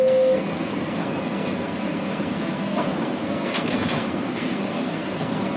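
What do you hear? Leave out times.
Inside a Toronto subway car (TTC Toronto Rocket train).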